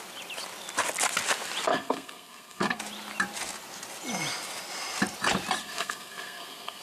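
Scattered knocks and clicks as an alloy wheel and tyre are shifted and fitted onto a rear hub. The loudest knocks come about one and a half and two and a half seconds in, the second with a brief metallic ring, and lighter taps and scuffs come before and after.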